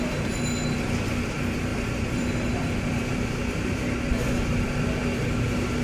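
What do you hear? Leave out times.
Cotton candy machine running: its motor-driven spinning head gives a steady whirring noise with a constant low hum.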